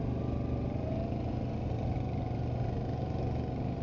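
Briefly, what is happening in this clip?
Yamaha Kodiak 700 ATV's single-cylinder engine running steadily while the quad is ridden along a dirt trail.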